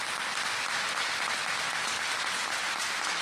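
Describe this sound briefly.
Audience applauding: many people clapping at once in a dense, steady applause that begins right after a name is announced.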